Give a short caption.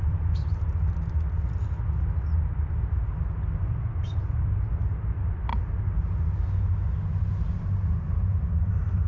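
Steady low outdoor rumble, with faint clicks scattered through it.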